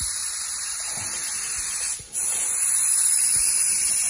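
Airbrush hissing steadily as it sprays paint. It cuts out briefly about two seconds in and then comes back a little louder.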